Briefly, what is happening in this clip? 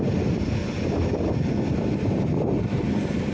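Steady drone of a Dongyang SS3506 truck-mounted crane in operation: the truck's engine and the crane's hydraulics running while the boom is worked.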